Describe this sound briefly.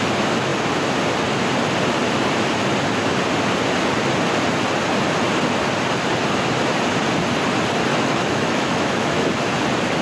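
Floodwater rushing through a grade 4 whitewater rapid on a river in very high water: a loud, steady roar of churning water.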